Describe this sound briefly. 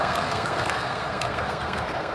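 MTH RailKing O-gauge Alaska Railroad 0-6-0 model steam switcher and its freight cars running on three-rail track, a steady hum over a rattle of wheels on rail.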